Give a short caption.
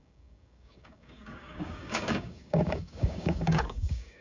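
Clicks and knocks of hands handling a DVD player and a disc, with some rustling.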